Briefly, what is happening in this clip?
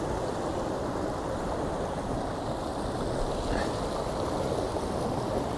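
Rain-swollen mountain stream rushing and splashing down over rocks in a steady, even roar of water.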